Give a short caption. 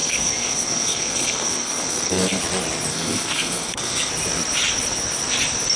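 Steady high-pitched insect trill, cricket-like, running throughout.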